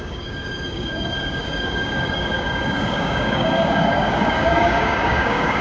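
Light rail train moving through an underground station with a steady high-pitched squeal from the wheels on the rails over a running rumble. About three and a half seconds in, a lower whine rises in pitch as the sound grows louder.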